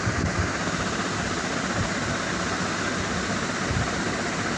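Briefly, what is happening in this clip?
Steady hiss of background noise, with a few faint low knocks scattered through it.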